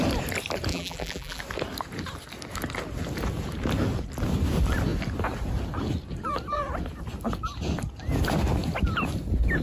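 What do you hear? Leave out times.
Newborn puppies nursing.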